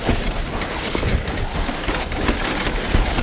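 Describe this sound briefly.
Wind buffeting the bike-mounted or helmet microphone, with a heavy rumble, and the rattle of an electric mountain bike's tyres and frame over a rough dirt trail on a fast descent.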